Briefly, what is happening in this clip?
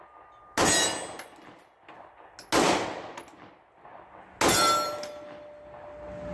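A PSA Dagger 9mm compact pistol firing 124-grain full metal jacket rounds in slow, aimed fire.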